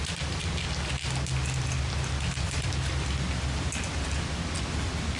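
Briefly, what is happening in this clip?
Boston Terrier puppies eating dry kibble from a metal pan.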